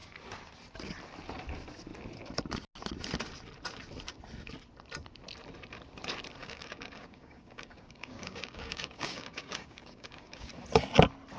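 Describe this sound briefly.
Bulldog puppies eating dry kibble from a stainless-steel bowl: irregular crunching and clicking of kibble against the metal.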